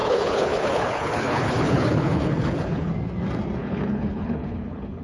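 Jet noise from USAF Thunderbirds F-16 Fighting Falcons passing overhead, a loud roar that drops in pitch and slowly fades as the jets move away.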